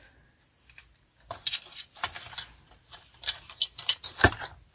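Plastic housing parts of a camera flash handled and turned over by hand: scattered light clicks and rustles, the sharpest click about four seconds in.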